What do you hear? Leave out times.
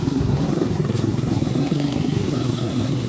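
A pack of quarter midget race cars, their small single-cylinder Briggs & Stratton Animal four-stroke engines running together in a steady, overlapping drone as they circle the track.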